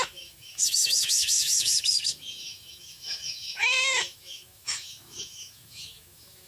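Tabby-and-white mother cat meowing: one meow right at the start and another, rising then falling in pitch, about four seconds in. Between the two, a rapid high-pitched rasping chatter lasts about a second and a half.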